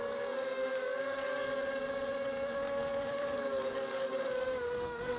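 FPV quadcopter's brushless motors and propellers, heard from the onboard camera: a loud, steady multi-tone whine that wavers slightly in pitch as the drone flies.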